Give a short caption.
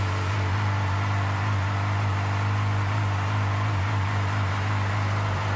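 2008 Yamaha YZF-R6's inline-four engine idling steadily.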